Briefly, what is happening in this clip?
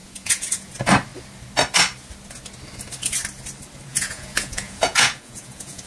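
Eggs being cracked one after another into a plastic bowl.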